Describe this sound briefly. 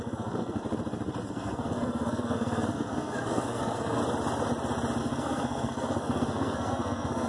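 Four-wheeler (ATV) engine running as the machine rides along, heard from the seat.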